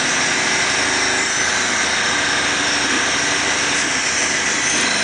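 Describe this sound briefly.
Steady hiss.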